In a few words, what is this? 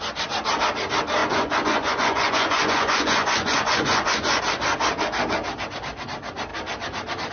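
sanding block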